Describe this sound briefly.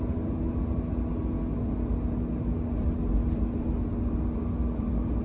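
Volvo B7TL double-decker bus with a blown exhaust, its engine running steadily under way as heard from the upper deck.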